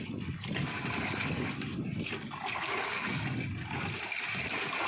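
Sea water sloshing and splashing against the side of a small wooden fishing boat, with wind buffeting the microphone and a few brief sharp splashes or knocks.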